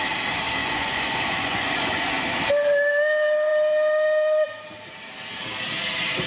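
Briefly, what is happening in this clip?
Bulleid Battle of Britain class steam locomotive 34081 '92 Squadron' running with steady steam and exhaust noise.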